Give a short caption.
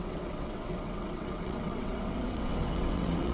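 Scania K230UB city bus's diesel engine idling with a steady drone.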